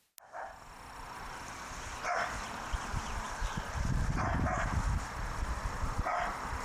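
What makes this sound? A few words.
dog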